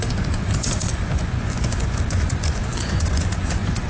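Typing on a computer keyboard: irregular, scattered keystrokes, the loudest cluster about half a second in.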